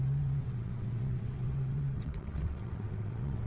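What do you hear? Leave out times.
Ford Mustang convertible driving with the top down, heard from inside the car: a steady engine hum over road rumble.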